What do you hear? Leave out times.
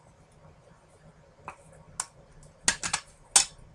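Sharp little plastic clicks and taps as a clear acrylic stamp block and a VersaFine ink pad are handled on a tabletop.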